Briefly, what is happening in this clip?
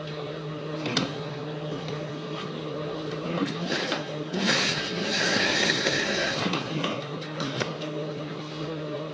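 Industrial sewing machine's motor humming steadily.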